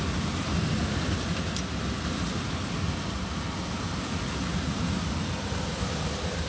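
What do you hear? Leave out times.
Steady drone of engine and road noise inside a moving truck's cab, heaviest in the low end.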